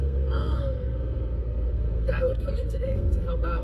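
Steady low rumble of road and engine noise inside a moving car's cabin, with a woman talking over it in short bursts.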